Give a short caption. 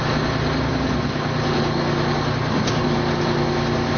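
A large emergency vehicle's engine running steadily at an even speed close by.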